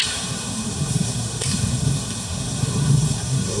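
Wind rumbling on the microphone. A short sharp scuff sounds as a disc golf drive is thrown off a concrete tee pad, followed by a smaller click about a second and a half later.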